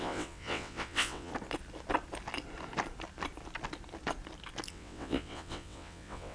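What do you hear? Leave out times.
Close-up eating sounds: a person biting and chewing pieces of soft, sauce-coated food from chopsticks. Many small, irregular wet mouth clicks.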